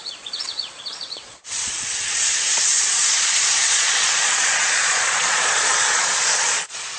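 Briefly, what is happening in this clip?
A bird singing a run of short, repeated chirping phrases.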